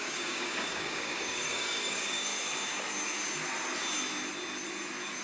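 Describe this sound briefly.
Dyson cordless stick vacuum running steadily over a hard floor: a rush of air with a steady high motor whine on top.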